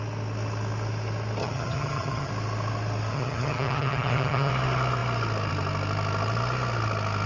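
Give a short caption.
Diesel engine of a JCB backhoe loader running under load, its pitch rising and falling again and again as the machine works.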